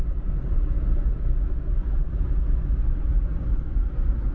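Steady low road and engine rumble of a car driving at speed, heard from inside the cabin.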